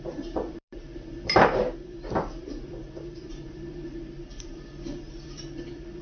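Basting brush knocking against a small ceramic bowl and a glass baking dish while marinade is brushed onto pork steaks: two sharp clinks about one and a half seconds in, then a few faint taps, over a low steady hum.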